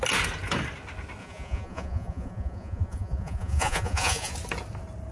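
Sharp snaps and clicks from disconnecting the low-voltage thermostat wires at an air conditioner's condensing unit: one loud snap right at the start and a quick cluster of several about four seconds in, over a steady low rumble.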